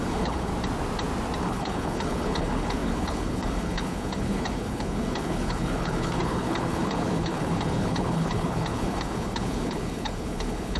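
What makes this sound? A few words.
turn signal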